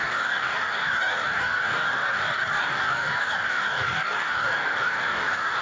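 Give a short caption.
Heavy rain pouring onto a flooded road, a loud steady hiss, with vehicles driving through the standing floodwater.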